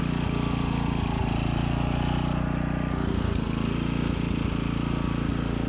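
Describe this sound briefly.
Small gas garden tiller's single-cylinder engine running steadily under load as its tines churn loose soil in a raised bed.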